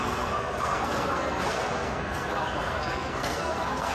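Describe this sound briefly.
Background chatter of many people in a large indoor pickleball hall, with the sharp pops of paddles hitting plastic pickleballs on the courts, a few times.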